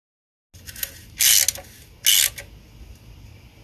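Ratchet wrench giving two short, loud runs of rapid clicks, a little under a second apart, as it is swung back between pulls while snugging the valve cover bolts.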